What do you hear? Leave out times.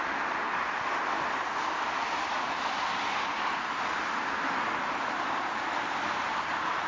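Twin turboprop engines of a Beechcraft King Air 350 running at taxi power.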